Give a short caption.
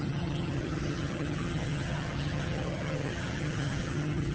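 Small surf washing onto the sand under wind rumbling on the microphone.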